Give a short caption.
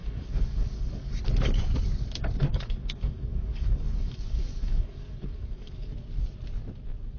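Car driving, heard from inside the cabin: a steady low road-and-engine rumble, with scattered short knocks and rustles over it.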